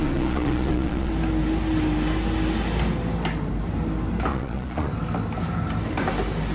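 Excavator's diesel engine running steadily with a hydraulic whine that comes and goes as the tilting bucket spreads and levels gravel. A few short sharp knocks sound in the second half.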